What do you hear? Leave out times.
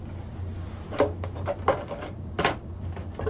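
Irregular clicks and light knocks of hard black plastic robot frame parts being lifted out of a cardboard box and set down on a wooden table, with some handling of the box. The knocks come one by one.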